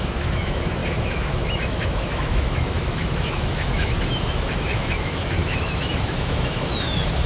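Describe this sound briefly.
Ducks quacking and small birds calling, including two short falling whistles and a brief trill, over a steady low rumble.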